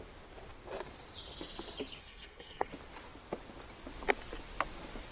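Footsteps in dry sand, soft crunches about every half second, the loudest about four seconds in. About half a second in, a small bird sings a quick descending trill of high notes lasting under two seconds.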